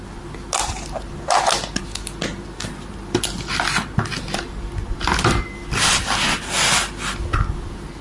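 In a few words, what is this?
plastic wrapping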